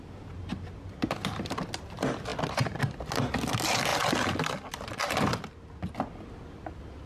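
Hands rummaging in a packed freezer: plastic ice cream tubs and frozen packages clicking and knocking against each other and the shelves, with a crinkly rustle of plastic wrapping at its densest about four seconds in.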